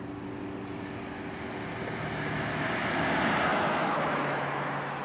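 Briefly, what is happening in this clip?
A vehicle passing by on the road.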